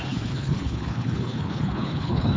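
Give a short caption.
Road traffic passing on a busy city street: a steady rumble of car and scooter engines and tyres.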